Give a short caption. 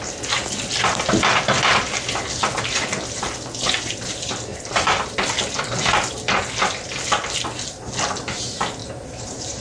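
Minced raw beef for kitfo being kneaded and turned by a gloved hand in a nonstick skillet: soft, wet squishing with scattered light taps against the pan, coming irregularly.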